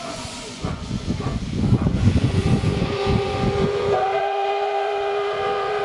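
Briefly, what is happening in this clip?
Steam locomotive arriving with its steam hissing and puffing.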